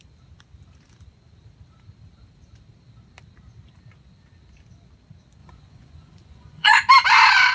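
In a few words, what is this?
rooster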